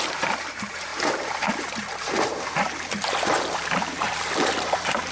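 Hands splashing and scooping in shallow muddy water, with irregular wet splashes and slaps a few times a second.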